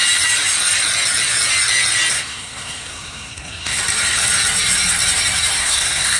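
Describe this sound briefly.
Electric angle grinder with a grinding disc grinding down a weld bead on a steel truck chassis rail, dressing the welded-over crack repair.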